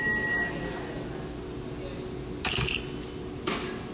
Soundscapes > Indoors
Public cafe area sounds.
Cafe, Beeping, Ambience